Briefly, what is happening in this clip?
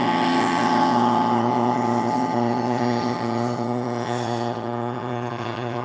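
Radio-controlled model tow plane's motor and propeller running at a steady high-power drone as it climbs out towing a glider, slowly fading as it draws away.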